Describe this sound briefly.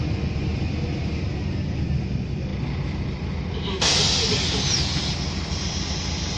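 City bus heard from inside: engine and road noise.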